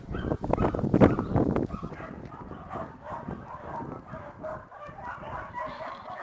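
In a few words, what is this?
dog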